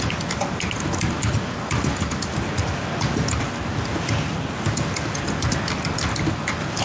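Typing on a computer keyboard: irregularly spaced key clicks with short pauses between runs.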